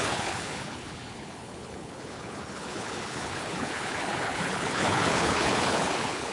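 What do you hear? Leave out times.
Small waves breaking and washing up a sandy beach.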